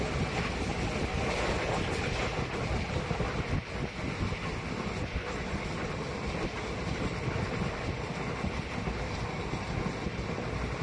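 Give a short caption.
Train running at speed, heard from on board: a steady rumble and rushing noise.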